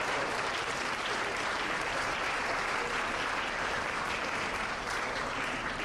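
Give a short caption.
Audience applause: many people clapping at a steady level.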